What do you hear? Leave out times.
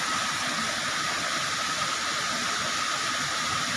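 Waterfall pouring over bare rock slabs, a steady unbroken rush of water, with a steady high tone running through it.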